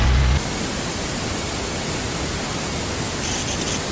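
Low steady hum of a Cessna 172's four-cylinder engine, heard through the cockpit audio feed, cuts off abruptly about half a second in. After that only a faint steady hiss of the audio line remains.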